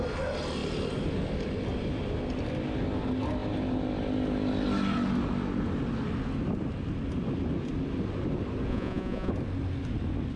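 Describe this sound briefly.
Road traffic: motor vehicle engines running close by, their pitch rising and falling several times as vehicles speed up, slow down and pass.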